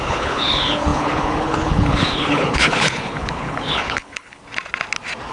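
A bird calling: a short, high call repeated about every one and a half seconds over a steady outdoor background, with a run of sharp clicks and knocks in the second half.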